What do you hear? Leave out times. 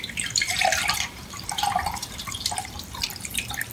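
Lemon juice poured from a glass pitcher through a mesh sifter into a glass measuring cup: a faint, irregular trickling and dripping.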